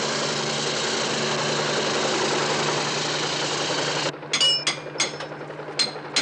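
A steady machine drone with a low hum for about four seconds. Then a hammer strikes a steel chisel against a masonry wall: about six sharp, ringing metal clangs, roughly a third of a second apart.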